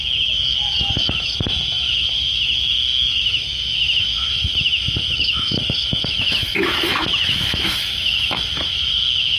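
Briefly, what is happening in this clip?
Crickets chirping in a steady high chorus.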